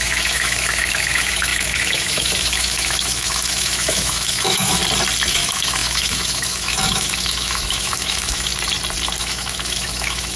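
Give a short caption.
Salmon fillets sizzling as they pan-fry in oil in a nonstick skillet.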